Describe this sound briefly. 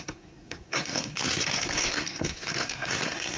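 Crinkly packaging being handled: a few clicks.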